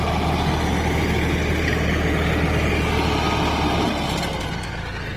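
Tractor engine running at idle, a steady low hum that drops a little in level about four seconds in.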